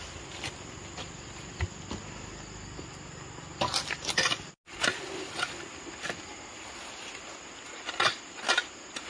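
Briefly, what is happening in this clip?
A blade chopping with sharp, short strokes.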